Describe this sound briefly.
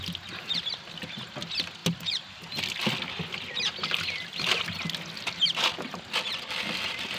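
Handfuls of small wet fish being scooped and let fall back into a plastic crate: a soft, irregular wet pattering and slapping with scattered clicks.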